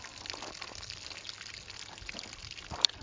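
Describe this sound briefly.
Water pouring and trickling out of bullet-holed plastic water jugs and off the table onto the ground.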